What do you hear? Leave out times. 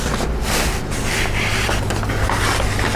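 Large paper plan sheets rustling as they are slid and smoothed across a table, with scattered light clicks and knocks as small weights are set down on the corners.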